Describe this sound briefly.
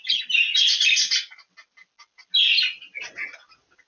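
Budgerigars chattering: rapid chirping and warbling calls in quick bursts with short pauses, going on almost without a break.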